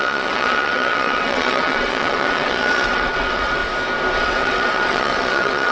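Jet aircraft engines running with a steady high whine over a loud, broad rush.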